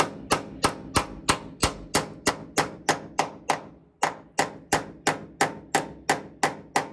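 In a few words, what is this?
hammer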